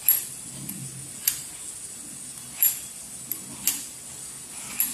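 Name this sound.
RC axle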